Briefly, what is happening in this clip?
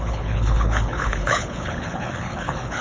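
French bulldogs play-wrestling, making many short, scattered vocal noises.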